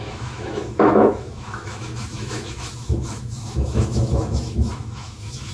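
Fingertips rubbing skin-enhancer drops into the skin of the face and chin: soft, irregular rubbing close to the microphone. A short louder thump about half a second in.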